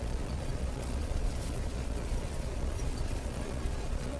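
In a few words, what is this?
vehicle horn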